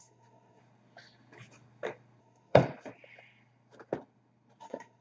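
Small cardboard boxes of hockey cards handled and set down on a glass tabletop: a few scattered taps and knocks, the sharpest a little before the middle, with a brief rustle just after it.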